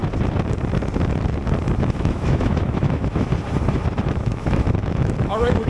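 Wind rushing over the microphone, with the motorboat's engine and water noise underneath, as the boat cruises at speed. A man's voice starts near the end.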